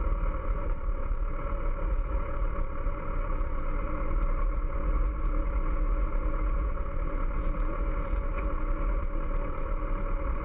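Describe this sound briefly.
Kawasaki ZX-14R's 1441 cc inline-four engine running steadily at idle, heard close up from the bike itself.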